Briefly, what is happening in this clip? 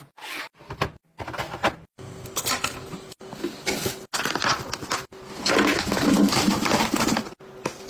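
Kitchen restocking handling sounds: a run of small knocks, clicks and clinks as bottles, boxes and lids are set into clear plastic bins and a glass jar.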